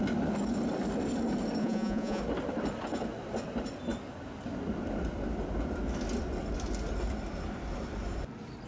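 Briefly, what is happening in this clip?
Antwerp PCC trams passing close on street track, steel wheels rolling on the rails.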